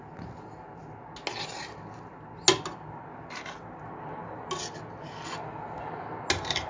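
Metal spoon stirring the stewed green beans in a stainless steel pot, scraping against the pot with soft strokes and one sharp clink about three seconds in.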